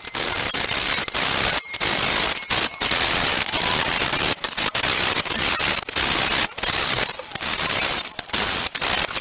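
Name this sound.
hand sanding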